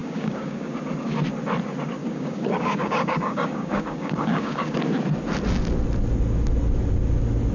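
A dog panting and mouthing right at a GoPro's microphone, with small clicks and scrapes. From about halfway a low rumble of handling noise on the microphone takes over as the camera is jostled.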